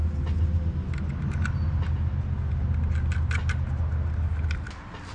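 A steady low mechanical hum that stops near the end, with scattered light clicks of small metal hardware being handled.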